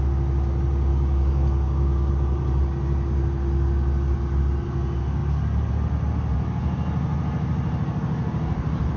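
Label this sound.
diesel railcar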